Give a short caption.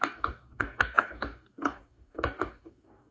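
Silicone pop-it bubble fidget toy being popped by fingers.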